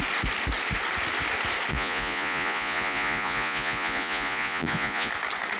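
Audience applauding: many hands clapping in a dense patter that gradually fades near the end.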